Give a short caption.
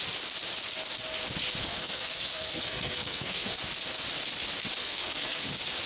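Torrential rain from a supercell's downburst pouring onto cobblestone paving and puddles, a dense steady hiss.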